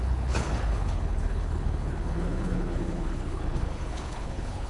vancouver, seymour st, house construction
house construction downtown at a busy street, workers talking via walkie talkie
soundmap international
social ambiences/ listen to the people - in & outdoor nearfield recordings